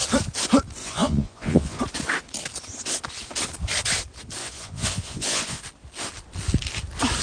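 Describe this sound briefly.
Boots scuffing and crunching on snow-covered lake ice in an irregular run of short scrapes and crunches as she shuffles and slides about.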